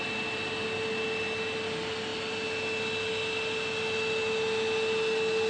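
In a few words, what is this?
dust extractor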